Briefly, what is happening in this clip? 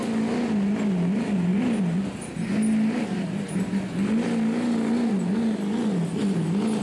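Ford Super Duty diesel pickup running hard under load as it drags a weight-transfer pulling sled.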